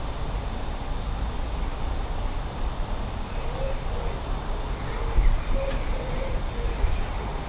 Dorridge, West Midlands, UK - Garden 15
3 minute recording of my back garden recorded on a Yamaha Pocketrak